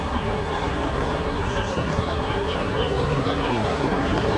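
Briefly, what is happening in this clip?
Electric passenger multiple-unit train rolling past along the riverside track.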